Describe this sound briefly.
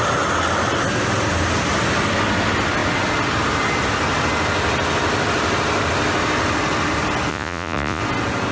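Caterpillar C175 V16 quad-turbo diesel generator engine, just started warm and with no load, running up to speed.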